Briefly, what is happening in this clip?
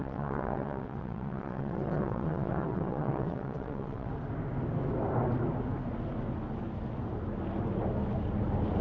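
Radio-controlled model motor cruiser running at speed across a pond, with wind buffeting the microphone.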